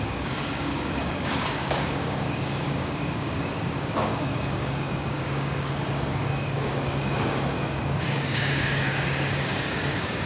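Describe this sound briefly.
Four-layer bubble wrap film machine running: a steady mechanical drone with a low hum and a faint high whine.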